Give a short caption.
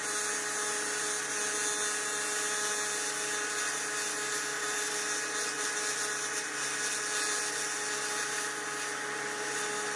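TIG welding arc on an aluminium cylinder head, a steady buzz and hiss as filler is laid in to build up a worn-through spot.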